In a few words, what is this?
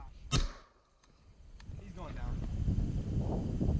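shotgun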